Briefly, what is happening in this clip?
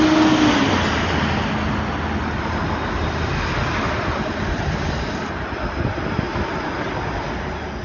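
A Bombardier Flexity Outlook streetcar approaches along the tracks and pulls in close past the stop, over steady passing road traffic.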